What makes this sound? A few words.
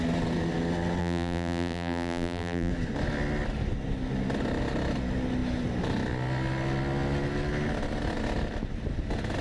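scooter engine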